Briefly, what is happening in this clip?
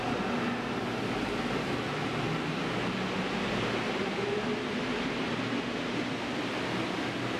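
Santiago Metro train running at the platform: a steady loud rumble, with a motor whine that climbs in pitch and later falls away.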